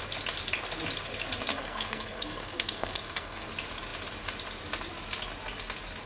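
Sliced onions sizzling and crackling in hot sesame oil just after being tipped in; the sizzle eases a little toward the end.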